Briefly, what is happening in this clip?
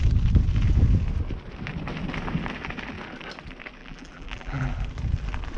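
Mountain bike riding down a dirt singletrack, with wind buffeting the camera microphone in heavy gusts and sharp clicks and rattles from the bike over bumps and tyres on the trail.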